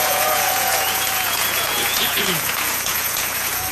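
An audience applauding, with scattered voices calling out among the claps, dying down near the end.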